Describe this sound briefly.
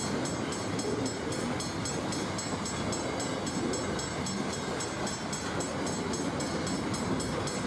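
Container freight train wagons rolling steadily past over a level crossing: steel wheels running on the rails.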